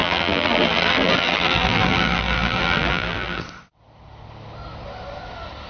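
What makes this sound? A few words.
train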